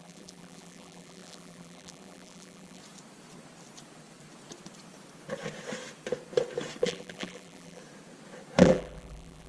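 Hands packing bread stuffing into a raw ptarmigan on a china plate: a run of small sticky clicks and crackles over a couple of seconds, then a single loud knock near the end.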